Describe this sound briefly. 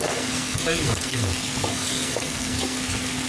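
Pork and vegetables sizzling steadily in a frying pan on low heat.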